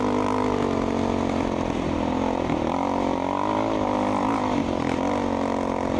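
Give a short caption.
Yamaha Raptor 700 quad's single-cylinder four-stroke engine running as it is ridden, its revs rising and falling.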